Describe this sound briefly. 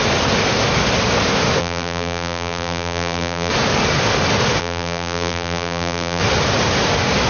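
Rocky forest stream rushing steadily over stones, a constant, even water noise.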